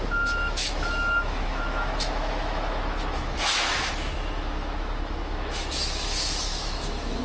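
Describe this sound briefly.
Heavy rotator tow truck's diesel engine running steadily as it works the boom.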